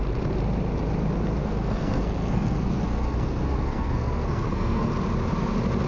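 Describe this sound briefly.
Sodi RT8 rental kart's engine running hard, from a camera mounted on the kart itself.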